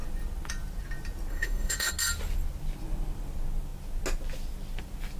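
Metal teaspoon clinking against a glass measuring jug while stirring sugar into hot tea: a few light, ringing clinks, then one sharper knock a little after three and a half seconds in.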